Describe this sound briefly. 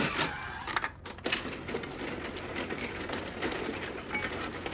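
Plastic mahjong tiles clattering on an automatic mahjong table.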